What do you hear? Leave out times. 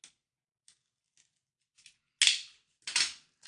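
Handling a trading-card tin and its packaging: a few light clicks.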